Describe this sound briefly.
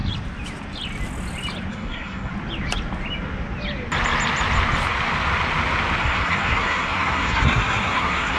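Outdoor ambience: low wind rumble on the microphone with a few bird chirps.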